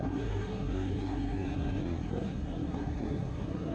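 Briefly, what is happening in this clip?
Honda CRF150F dirt bike's four-stroke single-cylinder engine, heard from the bike being ridden, revving up and easing off again and again through the gears, with brief drops as the throttle is rolled off.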